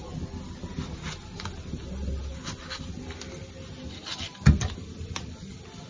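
A tomato being cut by hand with a knife over a plastic blender jar, pieces dropping into the jar: soft scattered clicks and light knocks, with one louder thump about four and a half seconds in.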